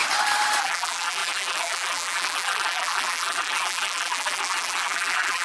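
Audience applauding steadily, easing off near the end.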